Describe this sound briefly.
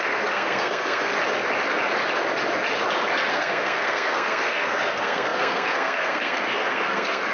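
Audience applauding, a dense clapping that holds at an even level throughout.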